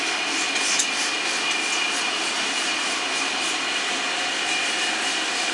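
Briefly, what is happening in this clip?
A steady mechanical hum with a couple of constant high-pitched tones, broken by a few sharp metallic clinks from steel tyre tools being handled.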